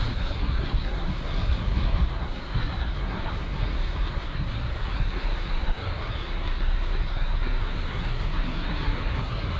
三義車站, Sanyi Township - Small square
Small square outside the station, Traffic sound
Miaoli County, Sanyi Township, 16 February 2017